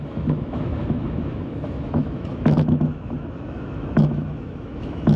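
New York City Subway M train running at speed on elevated track, heard from inside the car: a steady rumble with several sharp clacks of the wheels over the track, a cluster about two and a half seconds in and two more near the end.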